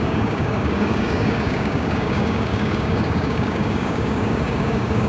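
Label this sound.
bus engine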